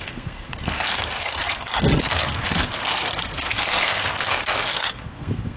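A LEGO train (the blue 60052 cargo locomotive) running on plastic track, its wheels rattling and clicking quickly over the track joints. The clicking thins out about four and a half seconds in.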